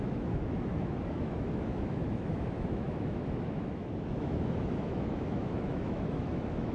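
Strong onshore wind buffeting the microphone in a steady low rumble, with ocean surf washing in behind it.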